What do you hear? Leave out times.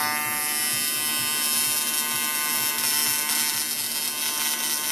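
TIG welding arc buzzing steadily while welding a 3-inch intake hard pipe.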